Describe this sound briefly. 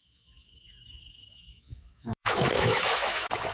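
A person plunging into pond water.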